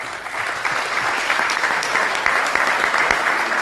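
Applause from the people in a council chamber, swelling over the first second and then holding steady, with a few sharper single claps standing out a little past the middle.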